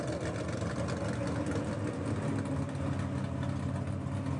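Small-block high-output class pulling truck's V8 engine running loud at steady high revs while pulling the sled.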